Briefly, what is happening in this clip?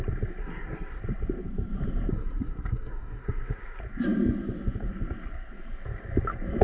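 Muffled underwater noise picked up by a camera below the surface.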